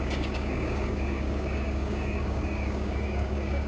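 JCB Loadall telehandler's diesel engine running steadily under load, with a reversing alarm beeping about twice a second. A few light clicks come about a third of a second in.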